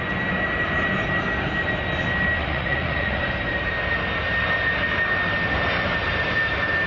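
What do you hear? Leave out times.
The jet engines of a Boeing 747-400 freighter on landing approach.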